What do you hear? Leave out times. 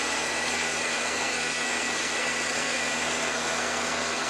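Massey Ferguson tractor's diesel engine running steadily, driving a slurry pump, with a constant mechanical hum.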